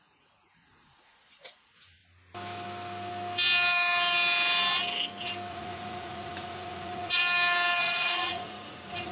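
Table saw switched on about two seconds in and running steadily, with two louder passes of the blade through wood, each about a second and a half long, as a box joint jig carries the workpiece over the blade to cut the joint's fingers.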